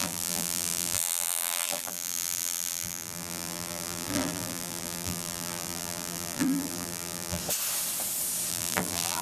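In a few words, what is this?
pallet changer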